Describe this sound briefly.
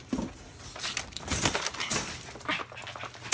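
Wire dog crate rattling and clicking as its locked door is handled.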